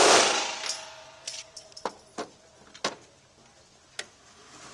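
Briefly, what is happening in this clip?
Five handgun shots in an indoor range lane.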